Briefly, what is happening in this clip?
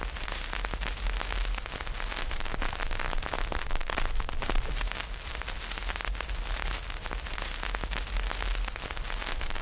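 Fingernails and fingertips scratching and rubbing the fluffy faux-fur covers of a homemade binaural microphone, right on the mic: crackly rustling full of small clicks over a low handling rumble.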